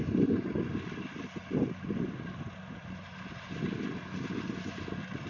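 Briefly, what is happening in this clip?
Kubota DC-70 Plus combine harvester's diesel engine running steadily as it cuts rice, a constant hum.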